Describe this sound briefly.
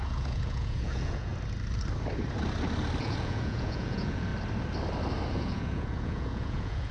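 Harley-Davidson V-twin motorcycle engine running under way, heard from the rider's position, with wind rushing over the microphone.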